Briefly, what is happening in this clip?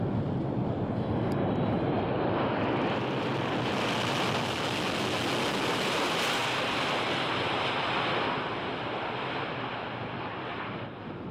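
A C-17 Globemaster III's four jet engines running loud in reverse thrust during its landing roll.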